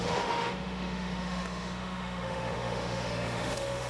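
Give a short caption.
Hydraulic brush cutter on a John Deere 130G excavator, running steadily as it cuts through brush, with the excavator's engine underneath.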